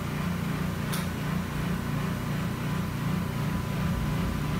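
Steady low machine hum with a regular pulsing wobble, and a faint, brief high swish about half a second in.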